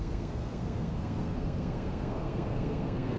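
Pressure washer's rotating turbo nozzle spraying: a steady rushing noise with a low rumble underneath.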